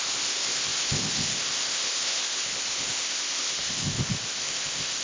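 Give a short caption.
Mumlava waterfall rushing over rock ledges into its pool: a steady, loud hiss of falling water.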